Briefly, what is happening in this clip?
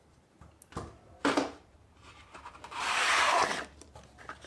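Handling sounds on a wooden workbench: scattered light clicks and taps as the thin brass cup of a sugar grinder is picked up, turned and set down.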